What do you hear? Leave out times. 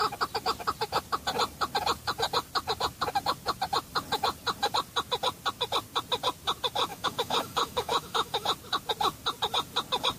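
Chukar partridge calling in long runs of rapid, evenly repeated clucking notes, in three bouts with short pauses between them.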